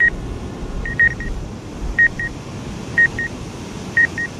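Double beeps from the DJI flight app on the remote controller, two short high beeps about once a second: a low-altitude proximity warning as the drone hovers close over the water. Steady wind and surf noise underneath.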